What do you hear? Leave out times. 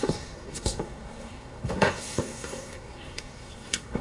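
Scattered clicks and clinks of a metal tool and suspension fork parts being handled while the fork is taken apart.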